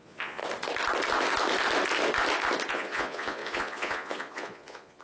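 Audience applauding. The clapping starts about half a second in, is at its loudest over the next couple of seconds, then thins out and dies away near the end.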